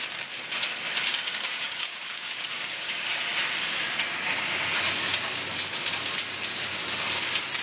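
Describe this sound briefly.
ZSF30 concrete reclaimer (sand and stone separator) running, with wash water and wet sand and gravel splashing and pouring through it and out of its outlets: a steady rushing hiss that swells and eases slightly.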